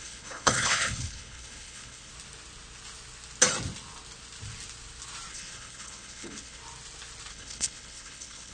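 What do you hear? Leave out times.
A metal spatula scraping and knocking against a wok as fried rice and lettuce are stir-fried, over a steady sizzle.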